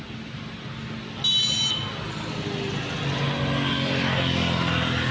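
A road vehicle passing by, its engine noise swelling over the last couple of seconds and then easing off. About one and a half seconds in, a brief, shrill high-pitched sound.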